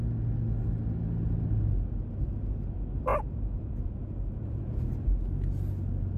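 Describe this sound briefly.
Steady low road and engine rumble of a car driving, heard inside the cabin.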